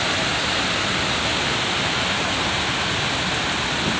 binaural recording. standing on a balcony during heavy shower. rain fading in and out, really quickly form wall of water to sparse drops. neighbor talking on the phone. distant shouts, kids playing outside despite unpleasant weather.
Poznan, Poland, 13 July 2014, 20:20